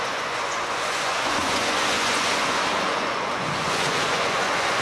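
Steady rushing and splashing of water in an indoor swimming pool as a swimmer swims laps.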